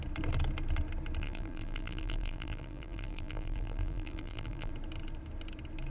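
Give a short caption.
Car driving at low speed, heard inside the cabin: a steady low rumble of road and engine with frequent small clicks and rattles throughout.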